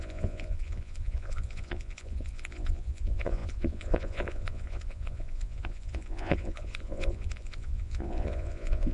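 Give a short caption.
Underwater sound picked up by a camera below the surface over a coral reef: a low, muffled water rumble with frequent small clicks and crackles, and muffled wavering tones that come and go.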